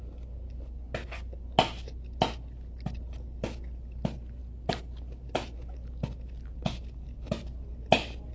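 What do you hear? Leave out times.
Knife chopping into a hand-held coconut.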